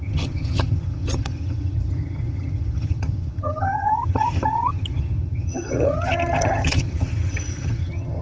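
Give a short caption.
Young hens (19-week-old pullets) giving a few quiet, wavering calls in three short bouts.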